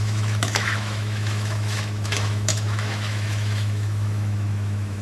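Potato slices frying in a pan of oil with a faint sizzle, stirred with a wire mesh skimmer that clinks against the pan a few times, about half a second in and twice between one and a half and two and a half seconds in. A steady low hum runs underneath throughout.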